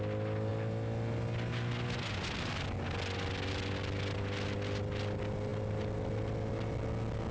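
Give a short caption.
1985 Honda Magna 700's V4 engine pulling away and accelerating.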